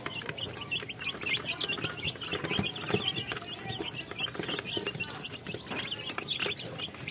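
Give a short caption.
Brood of nine-day-old Rhode Island Red and Black Australorp chicks peeping.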